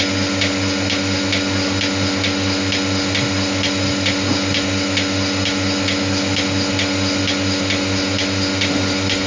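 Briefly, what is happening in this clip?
Portable bucket milking machine running during milking.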